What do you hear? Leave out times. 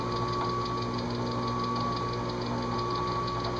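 Small DC motor spinning the engine-turning spindle, running steadily with a low hum.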